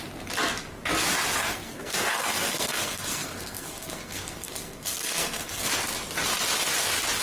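Thin clear plastic bags crinkling and rustling as they are handled, in irregular bursts with short pauses between.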